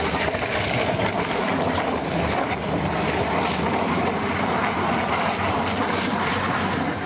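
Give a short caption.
Steady rushing, splashing noise of a Peugeot 2008's tyres churning through wet mud and puddles as it crawls along a rutted track.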